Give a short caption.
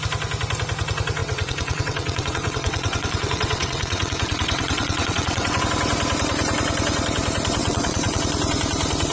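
Single-cylinder diesel engine of a two-wheel walk-behind hand tractor chugging steadily with a fast, even beat while pulling a plough through dry soil. It gets louder in the later part.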